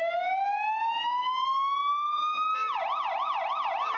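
Fire engine siren sounding: it starts with a slow rising wail, switches about three seconds in to a fast warbling yelp, and near the end changes to a steady held note.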